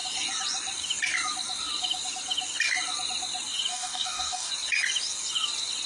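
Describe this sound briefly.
Tropical forest ambience: a steady, high-pitched insect chorus.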